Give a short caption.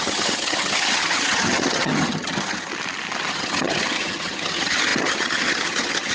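Consumer fireworks.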